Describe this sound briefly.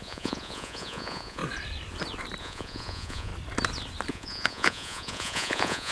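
A backpack being handled and rummaged through on the ground: rustling with scattered sharp clicks, as of buckles and clasps. Small birds chirp in the background.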